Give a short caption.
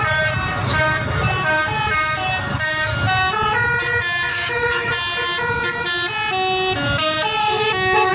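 Bus telolet horn, a multi-trumpet air horn, playing a tune of quick stepped notes over and over, several tones sounding together, over bus engine and road noise.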